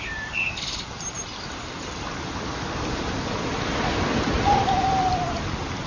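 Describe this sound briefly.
Nature-sounds background track.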